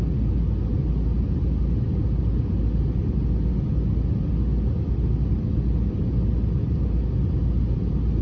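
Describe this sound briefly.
Steady low rumble of engines and rushing air inside the cabin of a Lufthansa Airbus A321 airliner in flight.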